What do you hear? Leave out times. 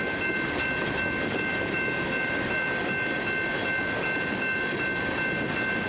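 An empty coal train's open-top cars rolling steadily past, wheels rumbling and clattering on the rails. Steady high-pitched ringing tones run unchanged over the rumble.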